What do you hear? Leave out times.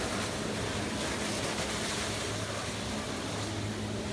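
Jet ski engine running steadily to drive a flyboard through its hose, with an even rush of water spray from the board's jets under a low steady hum.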